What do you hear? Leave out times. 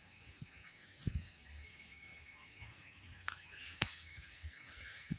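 Leaves rustling and chili stems snapping in short sharp clicks as bird's eye chilies are picked by hand from the bush, about a dozen scattered clicks and soft knocks. A steady high-pitched trill runs underneath.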